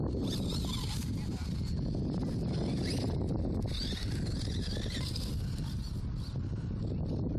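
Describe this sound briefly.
Heavy wind buffeting the microphone, over the high, wavering whine of an electric RC buggy's motor and drivetrain as it speeds around a dirt track, coming and going as the car passes.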